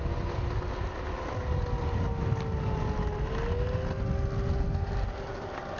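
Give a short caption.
Skateboard wheels rolling on smooth concrete: a steady low rumble with a thin whine that slowly falls in pitch.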